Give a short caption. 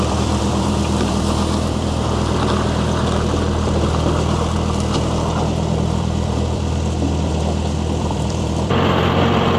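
A compact equipment engine running steadily.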